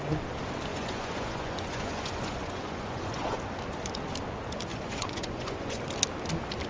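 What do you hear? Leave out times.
Steady rush of a shallow, fast river running over a stony riffle.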